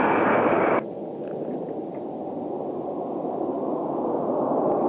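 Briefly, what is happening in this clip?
Jet noise from an A-10's twin turbofan engines.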